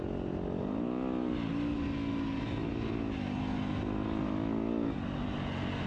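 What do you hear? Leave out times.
Dirt bike engine revving hard and easing off over and over as the bike accelerates, shifts and slows through the corners and jumps of a motocross track.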